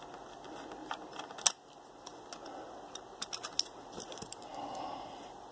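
Light clicks and scrapes of a Phillips screwdriver backing out the screw of a Dell Latitude D630's memory cover, and the cover being lifted off; one sharper click about one and a half seconds in, then a run of quick light clicks around the middle.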